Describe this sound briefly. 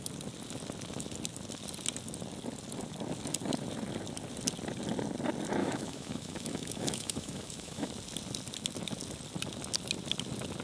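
Wood fire crackling, with sharp pops scattered throughout over a low steady hiss.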